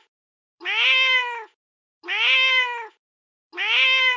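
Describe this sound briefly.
Recorded domestic cat meows played back over and over.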